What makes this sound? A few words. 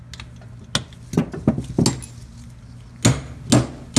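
pliers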